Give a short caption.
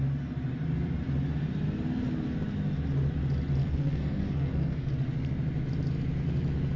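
Rear-mounted engine of a Mercedes-Benz Citaro city bus running while the bus stands still.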